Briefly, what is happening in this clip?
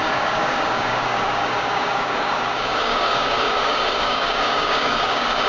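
Kearney & Trecker milling machine running with its cutter milling the side of a cast iron straight edge casting: a steady mechanical hum and whine of the cut.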